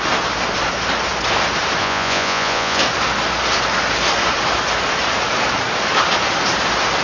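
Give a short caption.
Steady rain falling, a dense even hiss, with a few faint clicks of engine parts being handled.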